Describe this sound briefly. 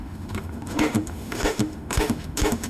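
Spring-loaded center punch snapping down, again and again, on a steel pin in a Shimano 10-speed cassette, driving out the pin that holds the cogs together.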